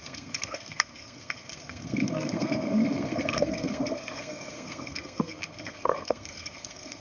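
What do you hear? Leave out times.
Scuba diver breathing through a regulator underwater: a short hiss as each breath is drawn.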